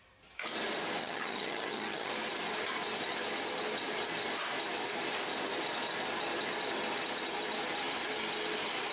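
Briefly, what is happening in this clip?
Horizontal bandsaw, tilted up to work as a vertical saw, running with its blade cutting through a thin-walled metal tube that is turned by hand into the blade.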